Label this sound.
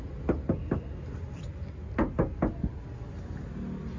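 car door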